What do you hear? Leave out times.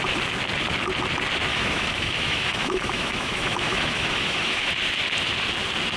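Mountain bike tyres rolling over a gravel road: a steady crunching hiss with scattered sharp clicks and knocks from stones and the bike.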